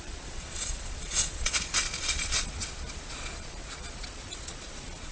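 Wolf's footsteps crackling and rustling on dry leaves and grass as it walks off: a cluster of short, crisp rustles between about a half and two and a half seconds in, then a few fainter ones, over a low steady background hum.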